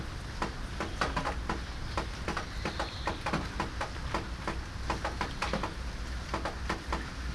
tilburg, cloister garden, rain
international soundmap : social ambiences/ listen to the people in & outdoor topographic field recordings
Tilburg, The Netherlands, 22 June 2009